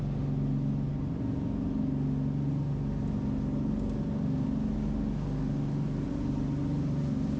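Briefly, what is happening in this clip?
A boat's engine running at a steady speed, an even low hum that does not change.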